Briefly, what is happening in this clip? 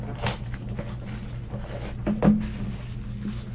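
Hands working a plastic-wrapped pack of hockey cards: faint, irregular crinkling of the wrapper mixed with light clicks and taps of the cards.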